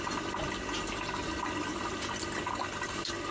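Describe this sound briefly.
Crab being picked apart and eaten by hand: scattered small clicks and crackles of shell and chewing.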